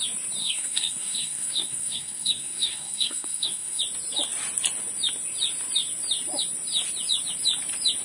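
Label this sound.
bird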